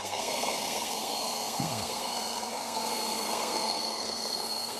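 Pressure washer spraying a spray-on sealant through a foam lance: a loud, steady hiss with a thin high whistle, starting suddenly just after the beginning.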